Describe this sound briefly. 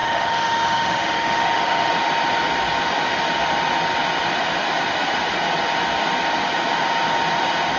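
Electric heat gun running steadily, blowing hot air to dry wet texture paint on a foam column: an even rush of air with a steady whine on top.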